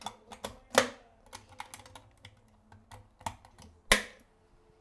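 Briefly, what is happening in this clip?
Stainless steel fermenter lid being seated and its latch clamps snapped shut: a series of sharp metallic clicks and clacks.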